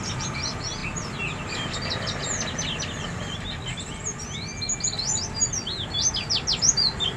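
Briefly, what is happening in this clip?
A caged white-eye (pleci), a wild-caught bird just starting to sing, gives bursts of fast, high twittering chirps several times. A low rumble of passing traffic swells and fades underneath.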